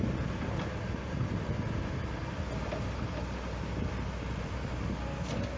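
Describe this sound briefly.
A 1999 Case 9020B excavator's four-cylinder turbo diesel engine running steadily, with a faint high whine that wavers and occasional knocks.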